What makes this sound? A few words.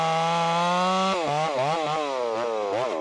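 chainsaw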